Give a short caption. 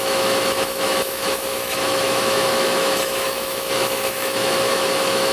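Bench disc sander running with a steady motor hum while a steel bearing race is pressed against the abrasive disc to deburr its sharp edge. The grinding noise swells and eases repeatedly as the part is pressed on and eased off.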